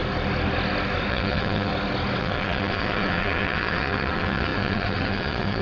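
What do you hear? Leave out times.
A boat engine running steadily with a low, even hum, over a rush of water and wind noise.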